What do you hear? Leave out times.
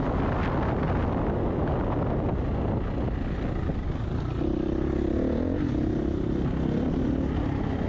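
Enduro motorcycle engine running continuously under load, its revs rising and falling as it is ridden.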